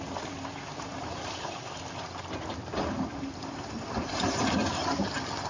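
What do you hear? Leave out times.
Hydraulic excavator running steadily.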